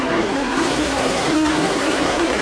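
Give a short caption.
Several Super 6000 stock cars' 6.2-litre V8 racing engines running through a corner, the engine notes rising and falling as the drivers come off and back on the throttle.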